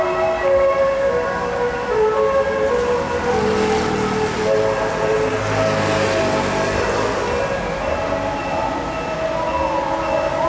Funeral team
Sony Hi-MD MZ-RH1 +Sony ECM-MS907